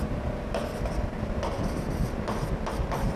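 Marker pen writing on a board: faint, irregular strokes and light taps as letters are formed, over a faint steady hum.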